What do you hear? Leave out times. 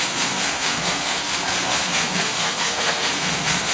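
Overshot water wheel turning, water pouring from the chute into its buckets and splashing down off the wheel in a steady rush.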